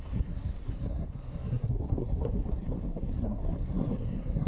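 Wind buffeting the microphone: a loud, uneven low rumble that comes in gusts.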